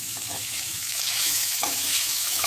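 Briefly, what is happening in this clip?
Chopped capsicum and carrots sizzling in hot oil in a metal pan, with a steel spoon clicking and scraping against the pan as they are mixed.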